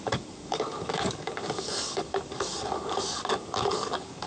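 Plastic cable track being handled and pressed into place along the ceiling, with its adhesive backing peeled off: irregular clicks, taps and scrapes, with a few short rustles of the backing paper.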